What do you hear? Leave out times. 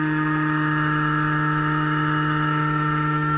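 Finwing Penguin RC plane's electric motor and propeller running steadily in flight: a loud, even hum with a higher whine above it that wavers slightly in pitch.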